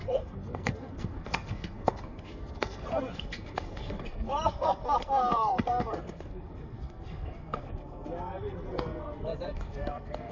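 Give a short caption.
Pickleball rally: repeated sharp pops of paddles striking the plastic ball.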